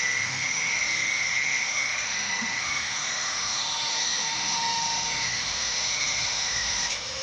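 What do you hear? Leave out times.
Angle grinder with a cut-off disc cutting through steel rebar, a steady high-pitched whine.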